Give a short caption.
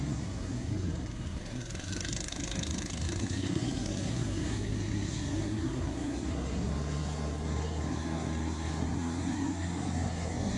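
Kawasaki KVF 750 Brute Force quad's V-twin engine running steadily under way.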